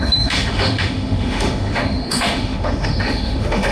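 Hex key clicking and scraping against a metal bolt on a Honda Zoomer scooter's rear frame as the bolt is turned: several sharp metal clicks at irregular intervals.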